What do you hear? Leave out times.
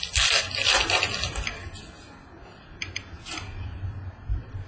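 Football trading cards being handled by hand.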